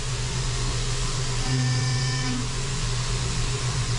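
CNC machining center milling an aluminum LS engine block under flood coolant: a steady hiss of coolant spray and chips. A pitched cutting hum comes in for about a second at a time, once about one and a half seconds in and again at the very end, as the end mill engages the aluminum.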